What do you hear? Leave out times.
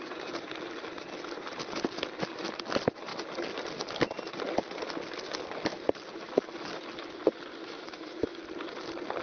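Mountain bike rolling down a gravel creek bed.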